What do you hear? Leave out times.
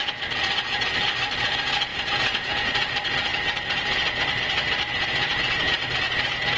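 Antique Rockford metal lathe running with a steel plate spinning in its four-jaw chuck: a steady mechanical whine over gear and drive noise.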